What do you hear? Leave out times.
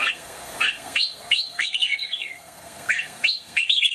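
Young red-whiskered bulbul singing.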